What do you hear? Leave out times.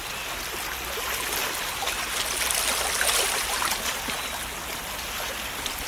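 Small waves lapping and trickling around shoreline rocks.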